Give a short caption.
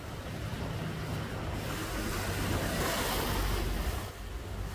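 Fast-flowing floodwater rushing and churning, with wind buffeting the microphone.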